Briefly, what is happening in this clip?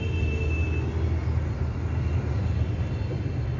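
Road traffic noise: a steady low rumble of passing vehicles.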